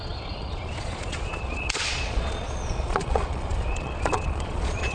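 Thin dry sticks being broken and laid across a campfire's glowing coals: one sharp snap of wood about two seconds in, then a few lighter clicks and knocks of wood.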